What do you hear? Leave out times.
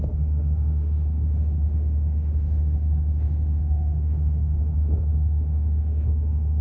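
Steady low rumble of running machinery, unchanging throughout.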